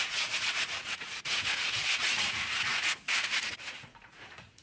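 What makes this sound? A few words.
hand sanding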